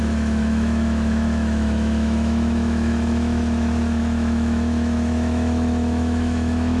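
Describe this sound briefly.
ATV engine running at a steady cruising speed under way, its pitch holding level.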